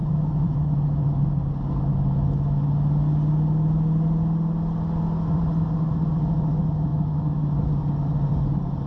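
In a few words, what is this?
car engine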